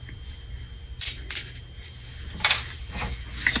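A few sharp little clicks and rustles from gloved hands handling a small glass medication vial and a plastic spray bottle, the loudest click about a second in and a quick cluster near the end.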